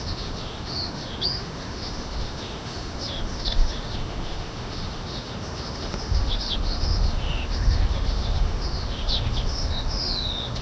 Where radar was developed during WWII.